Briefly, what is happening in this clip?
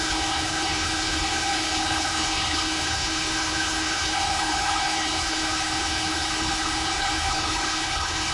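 YUXIANG F09-S Coast Guard UH-60 scale RC helicopter hovering, its electric motors and rotors giving a steady whine. The main pitch wavers slightly up and down as the rotor speed is adjusted.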